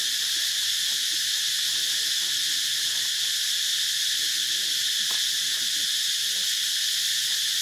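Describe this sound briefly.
Dense, steady chorus of forest insects, a high shrill hiss that does not let up.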